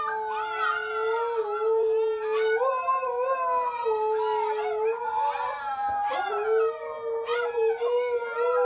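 A Siberian husky mother and her puppies howling together. One lower voice holds a long, steady howl, dipping briefly about two-thirds of the way through, while the puppies add higher, wavering howls that rise and fall over it.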